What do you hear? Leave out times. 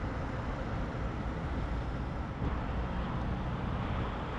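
Motorcycle engine running as the bike pulls away and rides through city traffic, its pitch rising and falling several times with the throttle, over a steady rush of road and traffic noise.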